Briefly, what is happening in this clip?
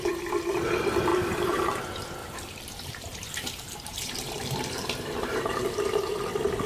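Water running from a bathroom sink tap, with a steady tone in the flow.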